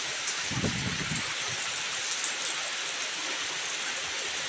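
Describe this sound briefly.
Heavy tropical rain pouring steadily, a dense even hiss.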